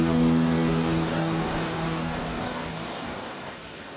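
The last chord of an acoustic guitar rings out and dies away about two seconds in, over the steady rush of a waterfall. The whole sound fades steadily.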